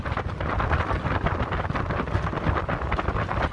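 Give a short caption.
Wind buffeting the microphone and water rushing past the hull of a small boat underway.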